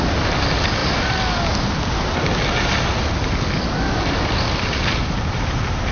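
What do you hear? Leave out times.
Steady wind buffeting a GoPro Hero 8 Black's microphone on a downhill ski run, mixed with the hiss of skis sliding over groomed snow.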